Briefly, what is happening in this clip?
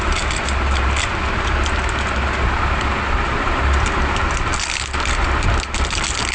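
Metallised plastic wrappers of Cadbury Dairy Milk Lolly chocolate lollipops crinkling and crackling as they are handled and opened, in a dense run of sharp crackles, over a low steady hum.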